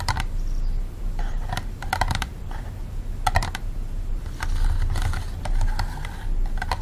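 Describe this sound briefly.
Fingernails tapping on an empty hard plastic water bottle in quick little clusters of clicks, with softer scratching of nails over its ridged sides in between.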